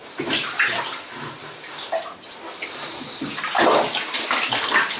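Water splashing and sloshing in a small plastic baby bath with a baby floating in it, in irregular splashes, the loudest a little under four seconds in.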